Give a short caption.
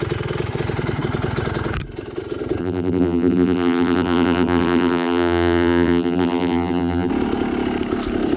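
Dirt bike engine running under changing throttle, its pitch rising and falling as it revs.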